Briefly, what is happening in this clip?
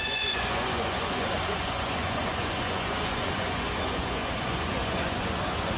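Indistinct voices of a group talking over a steady mechanical hum.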